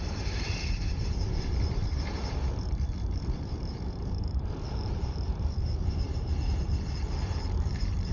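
Spinning reel's drag buzzing as a hooked fish pulls line off the spool, over wind rumble on the microphone.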